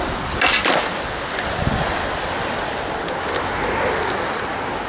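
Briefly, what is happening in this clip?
Skateboard on a hard tennis court.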